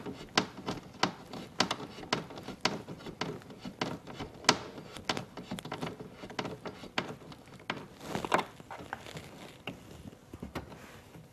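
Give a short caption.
A screw being driven by hand with a screwdriver into the carbon-fibre side skirt's fixing hole.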